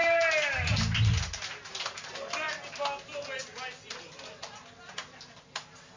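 The band's last low bass notes stop about one and a half seconds in, while a voice through the PA slides down in pitch. Then the club goes quiet, with faint voices and scattered clicks and taps, one sharper click near the end.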